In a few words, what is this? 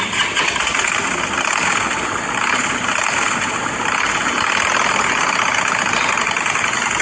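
motorcycle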